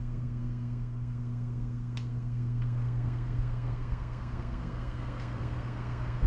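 Steady low hum of ventilation machinery, with a few low thumps near the end.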